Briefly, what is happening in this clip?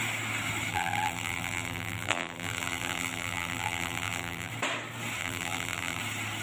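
Drop-hammer pile driver driving a precast concrete pile.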